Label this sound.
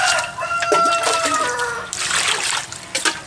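rooster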